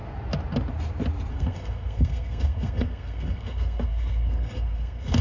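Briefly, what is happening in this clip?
Screwdriver turning out the screws of a car's metal fuel pump access cover: scattered small metallic clicks and scrapes, with a few sharper clicks, over a low steady hum.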